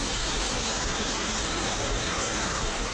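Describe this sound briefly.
Steady rushing of a river and waterfalls in the gorge below, with wind gusting on the microphone as a flickering low rumble.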